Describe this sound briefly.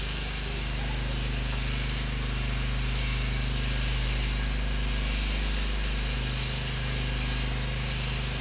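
Handheld electric sheep-shearing clippers running steadily as they cut through fleece, a continuous motor hum with a hiss over it.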